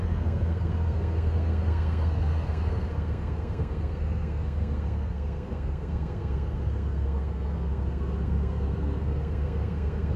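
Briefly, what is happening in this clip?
A car driving, its road and engine noise a steady low rumble.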